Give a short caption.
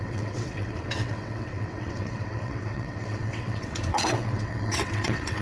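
Metal cookware clatter from chopsticks and a stainless-steel pot lid being handled at the stove.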